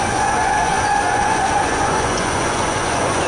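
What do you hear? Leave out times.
Outdoor ambience: a steady high insect drone, a few brief faint bird chirps, and a distant mid-pitched hum that fades in and out.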